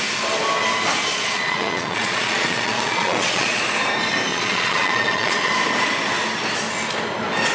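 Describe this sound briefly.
Locomotive rolling along jointed track, with the steady rumble of its running gear and a high wheel squeal on the curving rail that comes and goes, over light clicks from rail joints.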